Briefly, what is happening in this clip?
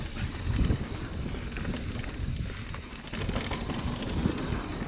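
Mountain bike riding fast down dirt singletrack: wind buffeting the microphone over tyre noise on dirt, with frequent knocks and rattles from the bike over bumps.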